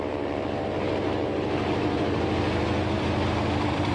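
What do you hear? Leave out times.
Antonov An-2 biplane's nine-cylinder radial engine running steadily with its propeller turning, a loud, even drone.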